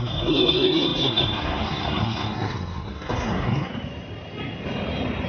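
Busy road traffic: buses, cars and motorbikes running past close by, with a vehicle horn sounding briefly about half a second in.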